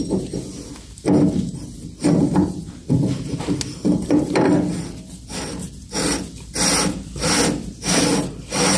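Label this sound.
lathe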